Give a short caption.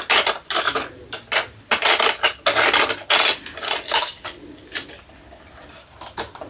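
Irregular plastic clicks, taps and rattles as a model train is handled and set onto its track.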